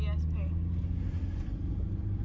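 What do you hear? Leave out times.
Inside the cabin of a VW Passat driving on beach sand.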